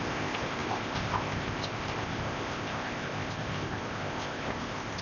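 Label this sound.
rain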